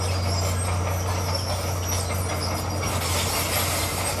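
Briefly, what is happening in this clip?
Small crawler bulldozer's diesel engine running steadily under load, its steel tracks squealing and clattering as the blade pushes crushed stone.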